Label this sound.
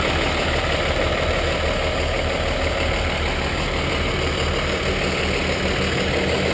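truck engine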